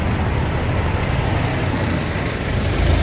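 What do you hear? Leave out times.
Street traffic noise: a steady low rumble of car engines and tyres.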